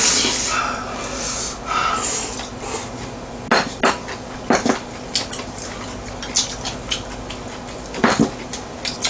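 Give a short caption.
Chopsticks clicking and tapping against dishes and plastic takeout containers while eating.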